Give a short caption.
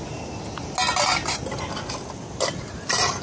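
Metal camp cookware clinking and scraping a few times.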